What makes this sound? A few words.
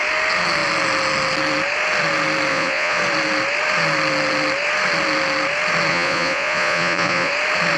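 sanding drum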